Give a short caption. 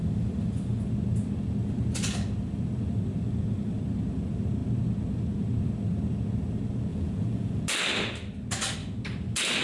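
Rifle shots.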